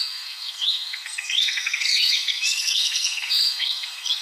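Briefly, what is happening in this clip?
Songbirds singing: many overlapping short high chirps and trills.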